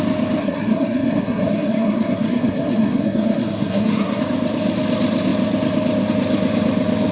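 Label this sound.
freight train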